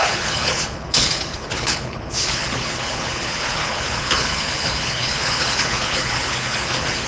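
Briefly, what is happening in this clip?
Commercial pre-rinse sprayer blasting water over a pile of stainless steel cutlery on a steel counter, with the metal clattering. The spray cuts off briefly a few times. A steady low hum runs underneath.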